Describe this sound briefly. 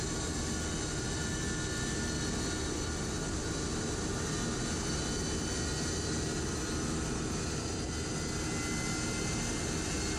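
Boeing 747-200F jet engines running after start: a loud, steady roar with several turbine whines that slowly shift in pitch.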